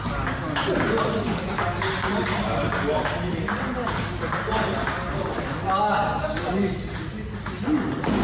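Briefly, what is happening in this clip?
Table tennis ball being struck back and forth in rallies: quick sharp ticks of the ball off the paddles and its bounces on the table, with short pauses between points.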